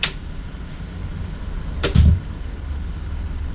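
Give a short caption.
Handling noises from equipment being switched off and put away.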